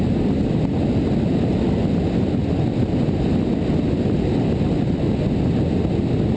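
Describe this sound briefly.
Steady, loud rush of wind buffeting an onboard camera's microphone, mixed with the running noise of a high-speed roller coaster train as it races along the track.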